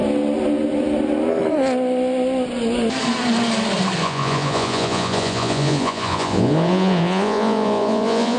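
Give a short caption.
Rally car engines at full throttle, the engine note climbing and dropping sharply with gear changes and lifts, across several spliced-together passes.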